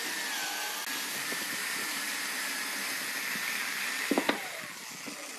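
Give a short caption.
Corded electric chainsaw cutting through a tree-trunk section.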